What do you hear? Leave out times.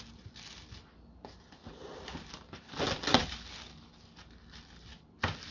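Plastic cling wrap crinkling and tearing as a bamboo sushi mat is wrapped in it, with scattered rustles and crackles.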